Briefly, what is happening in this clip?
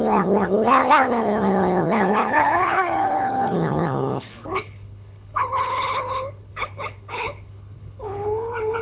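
Domestic cats meowing in three separate clips. First a long, loud, wavering yowl.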